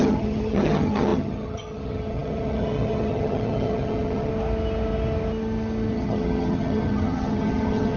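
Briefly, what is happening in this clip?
Horizon APC-T61 hydraulic paper cutter running with a steady hum.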